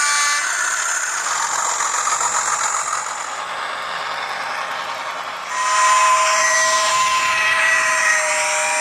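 N gauge model locomotives running on track: a rushing hiss from the motor and wheels, which about five and a half seconds in becomes a steadier motor-and-gear whine with several held tones that drift slightly lower.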